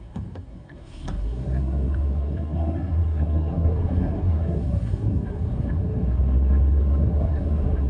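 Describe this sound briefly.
A car waiting quietly at a stop.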